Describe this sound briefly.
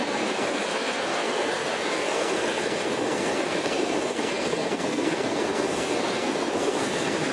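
Freight cars of a long mixed freight train rolling past, a steady rumble and clatter of steel wheels on the rails.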